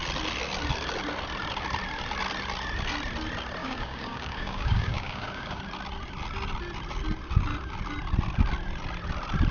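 Radio-controlled scale truck ploughing through muddy water: a steady rush of splashing and churning from its wheels with the motor running, and a few low thumps in the second half.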